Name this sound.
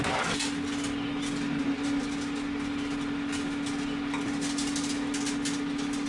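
copper tube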